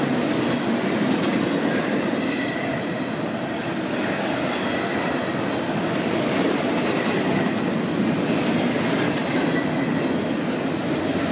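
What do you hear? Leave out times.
Double-stack container freight train passing at close range: a steady rumble and clatter of steel wheels on rail, with a faint high tone coming and going.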